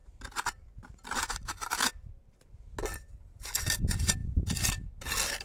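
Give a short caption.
Steel mason's trowel scraping mortar off concrete blocks: several bursts of short, quick scrapes.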